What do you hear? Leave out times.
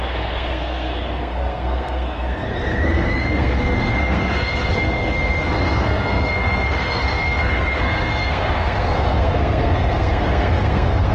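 Jet airliner engines running.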